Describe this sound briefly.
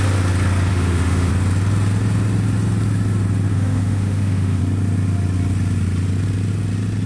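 Engines of an ATV-towed Rammy brush cutter and the ATV pulling it, running steadily while mowing tall grass.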